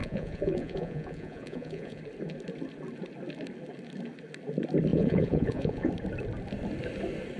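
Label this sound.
scuba regulator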